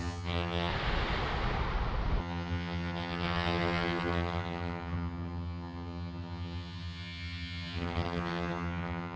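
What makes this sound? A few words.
ocean waves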